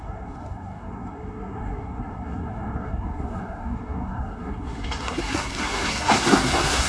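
A big carp thrashing at the surface as it is drawn into a landing net, throwing up water. Splashing starts about five seconds in and is loudest near the end, over a low steady rumble.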